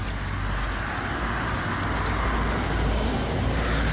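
Road traffic on the adjacent street: a steady low rumble with tyre noise that swells louder in the second half.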